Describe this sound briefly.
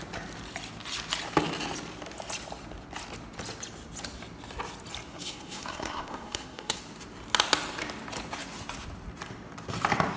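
Cardboard toy-gun box being opened and its polystyrene foam tray handled: irregular rustling and scraping with crackles and sharp clicks and knocks throughout.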